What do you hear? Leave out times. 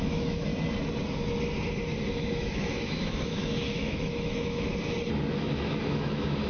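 Turboprop engines of a C-130 Hercules running on the ground: a steady, heavy propeller drone with a thin high whine.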